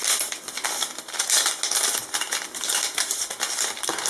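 Sengso Halpern-Meier Pyraminx mirror puzzle being turned by hand: a run of irregular plastic clicks and rattles as its layers are twisted.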